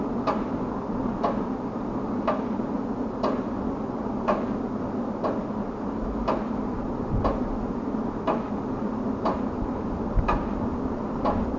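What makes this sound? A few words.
clock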